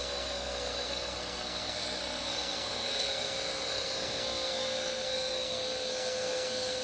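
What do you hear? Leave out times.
Hydraulic pump of a boat lift trailer running steadily while it raises the lift.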